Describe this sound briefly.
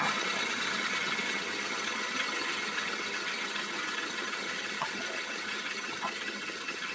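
Bench grinder running while a tungsten carbide rod, held in a steel holder, is ground flat against the wheel: a steady mechanical whirr that slowly grows quieter.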